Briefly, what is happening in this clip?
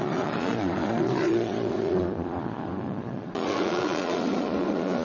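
Sports cars accelerating hard away one after another, their engines revving with pitch climbing through the gears, the sound breaking off abruptly at several edits.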